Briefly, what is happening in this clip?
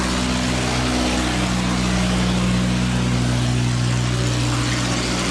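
A boat engine running steadily.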